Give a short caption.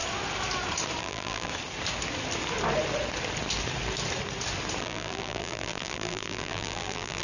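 Steady rain falling on wet ground and puddles: a dense, even hiss of drops with fine ticks of individual raindrops.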